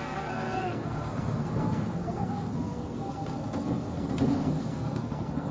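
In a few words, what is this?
sheep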